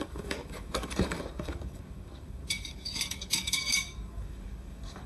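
Metal fork and knife set down on a ceramic plate: a quick run of sharp clinks about two and a half to four seconds in, after a few softer knocks earlier.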